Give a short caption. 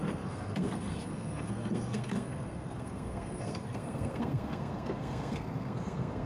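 Steady low traffic-like rumble of a car park, with a few sharp clicks and knocks as a car's boot is unlocked and lifted open.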